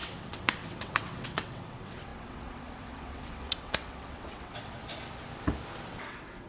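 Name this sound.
meat slapping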